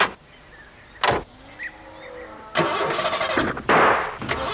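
A couple of sharp clunks, then from about three seconds in the post van's engine cranks over with a rhythmic churning and a loud splutter near the end, failing to start.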